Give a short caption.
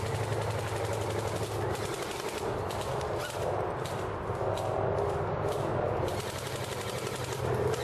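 Airsoft electric guns firing on full-auto: a fast, continuous mechanical rattle of shots in long bursts.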